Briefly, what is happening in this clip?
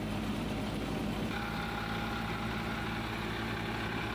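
Tractor-driven multicrop thresher running steadily while threshing wheat: a dense, loud machine din over a steady engine hum.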